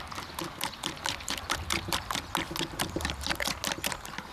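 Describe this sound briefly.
Wooden spatula beating eggs and sugar in a glazed ceramic bowl.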